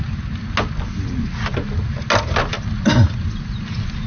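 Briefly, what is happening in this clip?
Metal-framed folding camp table being unfolded, its frame and hinged legs giving a series of sharp, irregular clacks and knocks as they swing and lock into place.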